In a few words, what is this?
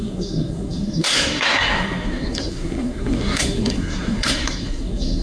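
crossbow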